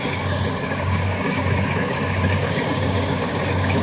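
Kubota combine harvester running steadily while cutting rice, a continuous engine drone with a low hum.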